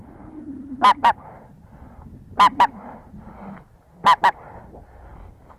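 Loud two-note goose honks, repeated in pairs about every one and a half seconds, over the fainter clamour of a large flock of greater white-fronted geese calling.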